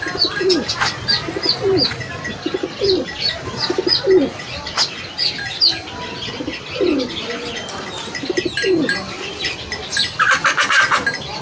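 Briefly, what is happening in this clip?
Domestic pigeons cooing in repeated short, low, falling notes.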